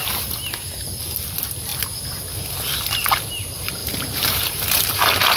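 Live fish flapping and thrashing in a cast net on wet grass, with rustling of the net mesh and grass and scattered slaps and small splashes as they are picked out by hand. A longer, louder bout of thrashing and rustling comes near the end.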